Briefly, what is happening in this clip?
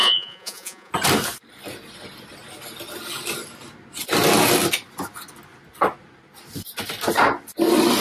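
Workshop handling sounds: intermittent rubbing, scraping and a few sharp knocks as veneer sheets and a glued panel are handled.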